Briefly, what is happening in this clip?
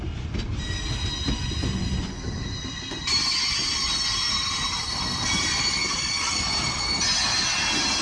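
Norfolk & Western 611, a J-class 4-8-4 steam locomotive, rolling around a curve toward and past the listener.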